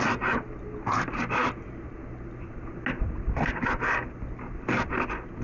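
Knife slicing a green bell pepper on a wooden cutting board: short crisp cuts and taps on the board, in irregular clusters with a pause of about a second and a half around the middle.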